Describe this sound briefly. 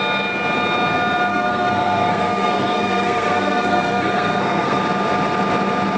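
Aircraft turbine engines droning steadily as heard inside the cabin, with a constant high whine over a low hum.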